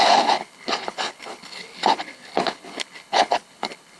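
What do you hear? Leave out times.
Plastic toy pony figures moved by hand across a hard surface: irregular clicks, taps and short rustles as the hooves knock down and the toys are handled.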